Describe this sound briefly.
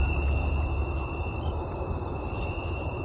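Night insects trilling steadily in a high-pitched chorus.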